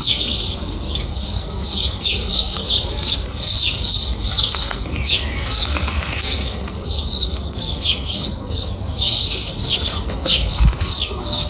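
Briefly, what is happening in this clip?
Small birds chirping continuously, many short high chirps overlapping.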